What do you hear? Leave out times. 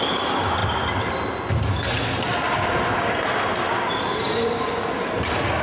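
Badminton rally: sharp racket strikes on the shuttlecock and many short squeaks of court shoes on the wooden floor, with thuds of footwork, echoing in a large sports hall.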